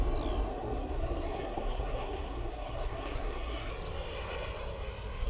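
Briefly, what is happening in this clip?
Small JetCat turbine of a Krill Avanti S model jet running in flight, a distant jet rush that slowly fades as the plane moves away.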